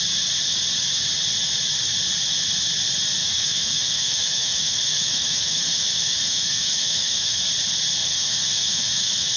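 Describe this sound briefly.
Loud, steady, high-pitched insect chorus droning without a break.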